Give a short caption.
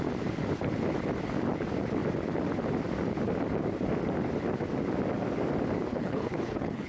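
Modified Nissan Patrol 4x4 on 44-inch tyres running steadily as it wades across a fast glacial river, its engine mixed with the rush of the water around the truck.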